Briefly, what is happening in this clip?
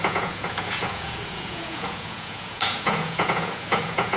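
Hot ghee sizzling as besan dough logs deep-fry in a steel kadhai, with a metal spoon clinking against the pan over and over as the logs are turned.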